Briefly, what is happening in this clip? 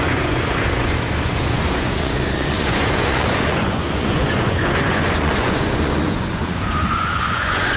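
Racing kart engine running hard at race pace, heard from the onboard camera. Its note shifts up and down through the corners, with wind rushing over the microphone.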